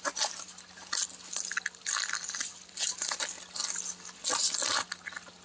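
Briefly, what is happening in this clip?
Footsteps crunching on loose river gravel and cobbles, irregular steps with small stones knocking together.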